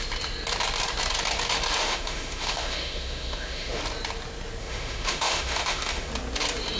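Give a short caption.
Plastic Rubik's cube being twisted by hand: runs of quick clicks and rasps as its layers turn, with short pauses between runs.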